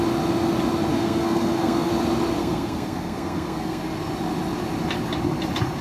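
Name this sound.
backhoe loader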